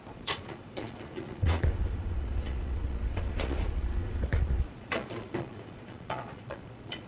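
Scattered clicks of switches or buttons on hi-fi equipment. A loud click a couple of seconds in brings on a low mains hum through the amplifier, which stops with another click about three seconds later.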